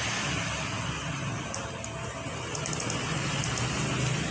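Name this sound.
rumble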